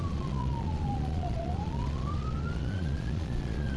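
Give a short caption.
Emergency vehicle's siren on wail, heard from inside the cab.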